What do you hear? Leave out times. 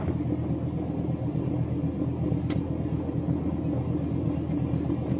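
A fishing boat's diesel engine running steadily with a low drone.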